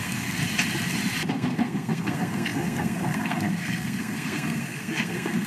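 Steam train rolling slowly past: a steady low rumble with a few faint clicks, broken briefly about one and a half seconds in.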